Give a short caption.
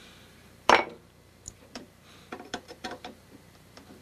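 Small metal clicks and clinks of screw fasteners and hand tools as wooden scales are fitted onto a machete handle.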